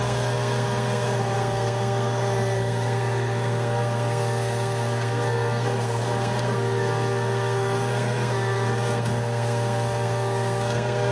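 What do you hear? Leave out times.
Yanmar VIO35 mini excavator's diesel engine running steadily with a constant low hum, the machine working its boom and bucket as it digs.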